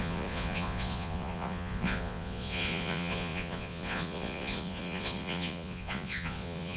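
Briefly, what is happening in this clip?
Fingers pulling apart a piece of smoked mackerel close to the microphone, giving scattered soft wet, sticky clicks and ticks.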